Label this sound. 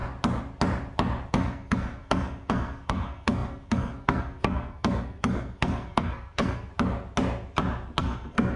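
hammer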